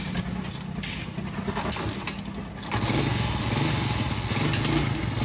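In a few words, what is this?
engine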